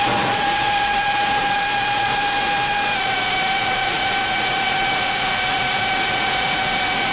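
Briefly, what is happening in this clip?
Electric ducted fan of an EF-16 RC jet running hard, heard from a camera on board: a steady high whine over loud rushing noise.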